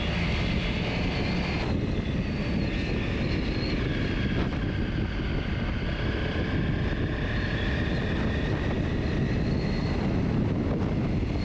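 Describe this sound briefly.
Honda CRF250 Rally's single-cylinder four-stroke engine running steadily under way, with wind rush over the bike.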